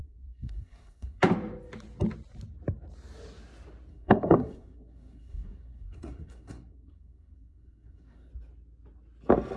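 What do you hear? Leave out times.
A metal saucepan and a drinking glass being handled on a counter, with several sharp knocks and clunks. There are also stretches of a milky drink being poured from the saucepan into the glass.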